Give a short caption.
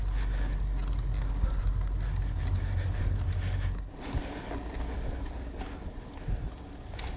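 Mountain bike rattling and clicking over a rough trail, its metal parts jingling, with wind rumbling on the microphone.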